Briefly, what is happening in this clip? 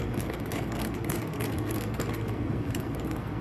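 A T5 Torx screwdriver turning a long screw out of a Garmin nuvi 350's frame.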